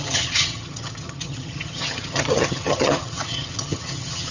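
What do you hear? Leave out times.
Kitchen handling noises: scattered clinks and knocks of bowls and utensils and brief rustles.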